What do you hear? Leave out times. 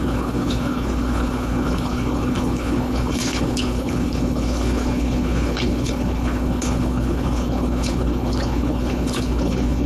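A person chewing food close to the microphone.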